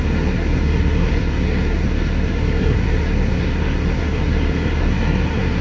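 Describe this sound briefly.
Honda CRF250L's single-cylinder engine running steadily at an even pitch.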